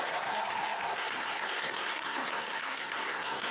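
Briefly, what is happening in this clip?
Audience applauding: many people clapping at once, steadily.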